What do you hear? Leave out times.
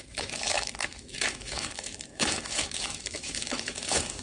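Plastic shrink wrap being torn and crumpled off a CD case.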